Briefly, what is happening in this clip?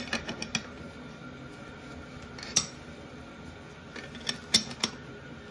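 Scattered metallic clicks and clinks of a spanner working the forcing screw of a blind bearing puller, some in quick pairs, as a tight needle bearing is slowly drawn out of the sprocket shaft. A steady hum runs underneath.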